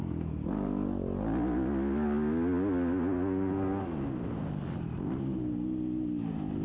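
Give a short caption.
Onboard sound of a Yamaha YZ250F four-stroke single-cylinder motocross engine revving hard. It rises and falls in pitch again and again as the throttle is opened and closed through the gears, with brief dips when the rider backs off.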